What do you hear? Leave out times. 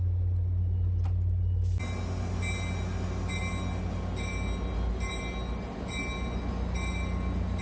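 Diesel passenger train running at the platform with a loud, steady deep hum.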